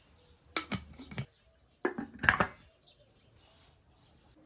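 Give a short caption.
Small birds chirping in short high calls.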